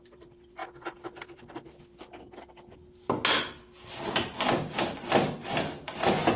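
Aluminium Accu-Slice sliding table being pushed back and forth across the band saw's table while it is aligned: light taps and clicks at first, then, a little after two and a half seconds in, a run of about seven rubbing strokes, roughly two a second.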